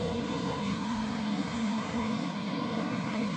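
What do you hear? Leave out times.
Homemade robotic lawn mower in a Black & Decker cordless mower body running: a steady electric motor hum of several held tones over a hiss as it drives across the grass.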